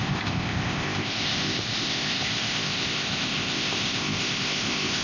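A vehicle drives through deep floodwater, its tyres throwing up spray. A steady rushing hiss over a low rumble grows louder as it passes.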